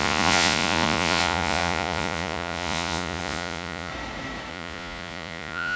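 Ex-Soviet tram car running on street rails, a steady rolling noise that slowly fades as it moves away. A brief high steady tone sounds near the end.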